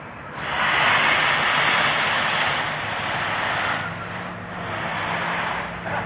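A mobile crane's diesel engine runs steadily under load while it hoists a road roller. A loud rushing hiss swells in about half a second in and continues over it.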